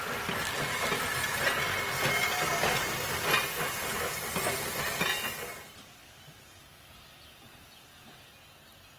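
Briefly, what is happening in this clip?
A Pacific Electric interurban trolley car approaching and passing close by, growing louder, its wheels clicking over the rail joints.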